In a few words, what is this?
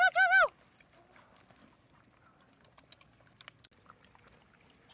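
animals eating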